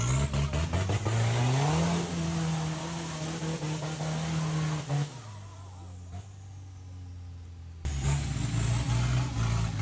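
Off-road Toyota Hilux race truck's engine revving hard: it rises in pitch over the first couple of seconds and holds high, drops back about five seconds in, then picks up sharply again about eight seconds in.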